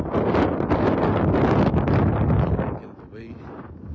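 Wind buffeting a phone microphone outdoors: a loud, rough rumble that eases off suddenly about three seconds in.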